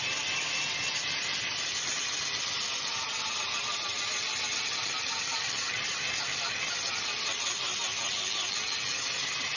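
Electric angle grinder fitted with a sanding disc, running steadily while it sands and shapes a carved wooden piece.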